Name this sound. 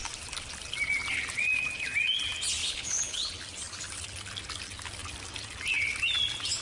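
birds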